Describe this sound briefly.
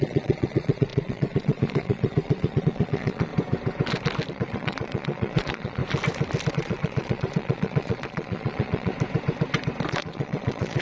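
A small wooden fishing boat's inboard engine running at steady speed.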